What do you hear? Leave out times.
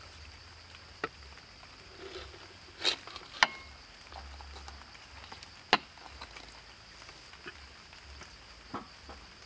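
Sauce sizzling in a wok set over a fire while it is ladled over a braised pig head. Scattered sharp clicks and taps run through it, with a steady high hum behind.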